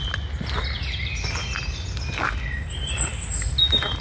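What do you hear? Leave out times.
Several small birds chirping and singing in quick short calls, with irregular footsteps and a steady low rumble underneath.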